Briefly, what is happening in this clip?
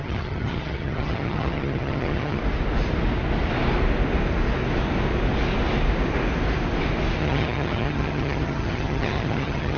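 R62A subway train departing and rolling past along the platform: a steady rumble of wheels on rail with scattered clacks over the rail joints.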